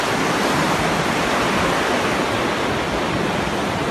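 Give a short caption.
Ocean surf: small waves breaking and washing in, a steady, even rush of water with no distinct crashes.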